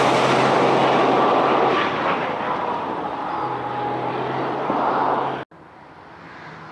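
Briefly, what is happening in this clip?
Toyota GR Yaris's turbocharged three-cylinder engine driven hard through corners, its pitch rising and falling with gear changes and lifts.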